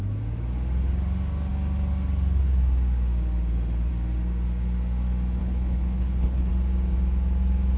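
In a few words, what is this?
car engine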